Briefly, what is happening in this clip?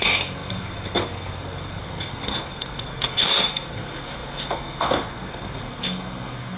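Parts of a Toyota U250E automatic transaxle and hand tools being handled on a shop workbench: scattered clunks, knocks and scraping.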